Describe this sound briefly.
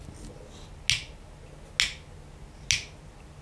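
Latching switches clicking, held close to the microphone.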